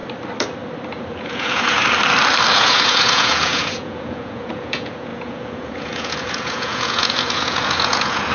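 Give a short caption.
AHM HO-scale Burlington Northern diesel locomotive model, freshly cleaned and lubricated, running on the track: its small motor and gears whir and its wheels rattle on the rails.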